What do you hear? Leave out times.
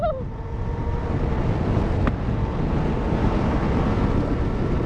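Wind buffeting the helmet microphone while riding an electric dirt bike at road speed, with the electric motor's faint steady whine underneath.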